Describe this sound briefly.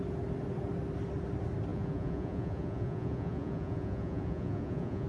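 Oil drilling rig machinery running on the drill floor: a loud, steady mechanical drone with a constant hum that does not change.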